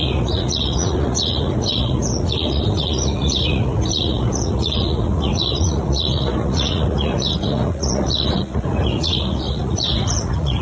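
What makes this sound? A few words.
bird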